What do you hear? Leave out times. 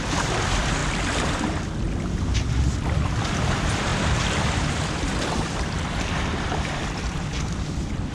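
Steady wind rushing and buffeting the microphone, with a few sharp clicks.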